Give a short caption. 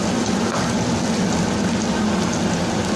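Gram-flour batter pakoras deep-frying in hot oil.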